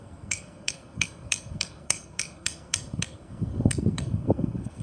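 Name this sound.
hatchet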